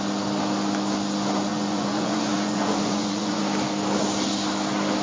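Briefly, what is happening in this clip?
Numatic Henry HVR200A canister vacuum cleaner running on its low power setting: a steady two-note motor hum with a hiss of airflow, as the floor tool is pushed back and forth across a carpet.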